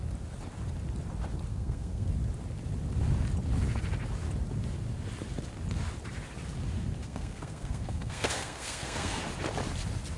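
Wind buffeting the microphone, a low rumble that swells about two and a half to three and a half seconds in, with footsteps crunching through snow, the crunching densest near the end.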